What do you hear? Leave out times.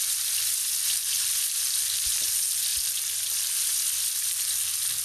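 Chopped onions frying in hot oil on a high flame, with a steady sizzle, while a spatula stirs them around the pan.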